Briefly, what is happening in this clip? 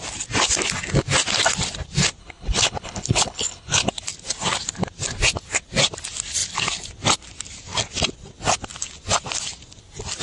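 Hands stretching, folding and pressing a soft glossy slime in a glass dish.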